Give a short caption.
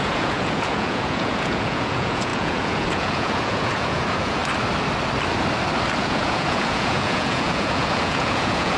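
Stream water rushing steadily.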